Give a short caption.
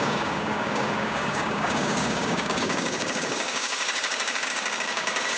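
Railroad tie-gang track machines working: diesel engines and hydraulics running.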